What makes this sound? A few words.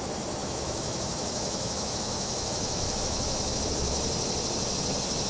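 cicada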